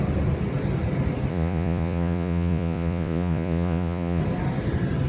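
Steady low rumble and running noise of a Link light rail train in motion, heard from inside the car.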